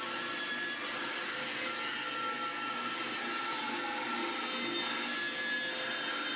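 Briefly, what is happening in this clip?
Steady workshop machinery noise: a continuous rasping hiss with faint tones coming and going, unchanged throughout.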